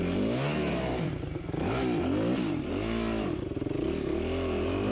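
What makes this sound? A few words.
motorcycle engine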